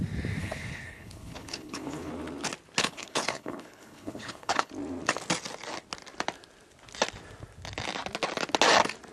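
Irregular crackling, clicking and scraping of clothing, gear and snow close to a handheld camera's microphone, sharpest and densest in the second half.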